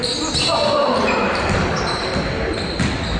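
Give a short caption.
Basketball game play on a gym court: the ball bouncing and players' footsteps knocking on the floor, short high sneaker squeaks, and players' shouts, all echoing in the large hall.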